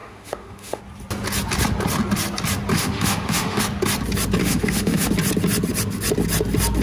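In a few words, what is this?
knife chopping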